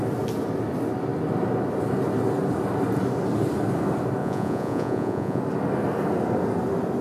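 Field recording of strong wind played as the soundtrack: a steady, dense rumble of wind noise, with a faint click near the end.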